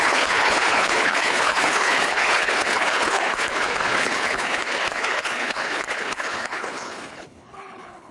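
Audience in a hall applauding, a dense clapping that dies away near the end.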